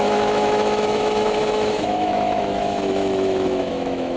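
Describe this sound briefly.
Ford 289 Windsor V8 of a 1964 Mustang race car heard from inside the cabin, running hard on track.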